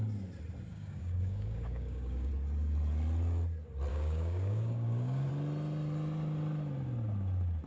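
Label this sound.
jeep engine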